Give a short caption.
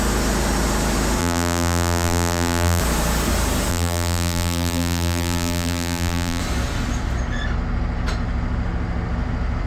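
Wood-Mizer LT15 Wide bandsaw mill running, its 4-degree band blade cutting through an ash log.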